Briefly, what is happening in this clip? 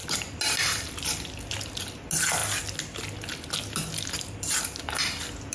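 A metal fork stirring a creamy shredded-cabbage mixture in a stainless steel bowl, with irregular sharp clinks where the fork knocks and scrapes the bowl.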